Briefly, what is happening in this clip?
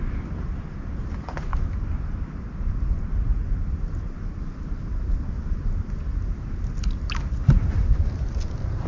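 Water lapping and gurgling against the hull of a small flat-bottomed boat under a low wind rumble, with scattered light knocks and clicks.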